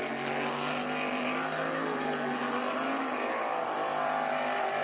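V8 jet sprint boat's engine running hard at high revs, its pitch wavering a little as it takes the bends, over the steady rush of its jet spray.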